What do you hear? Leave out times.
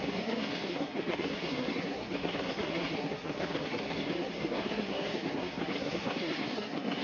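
Container freight train passing close by, its wagon wheels clattering steadily over the rails.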